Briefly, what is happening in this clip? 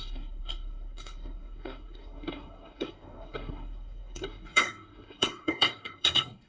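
Close-up chewing and crunching of a mouthful of salad with cucumber and lettuce.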